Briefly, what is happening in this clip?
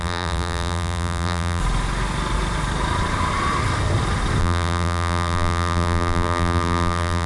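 Motorcycle engine running steadily as the bike is ridden along a street, a constant low drone.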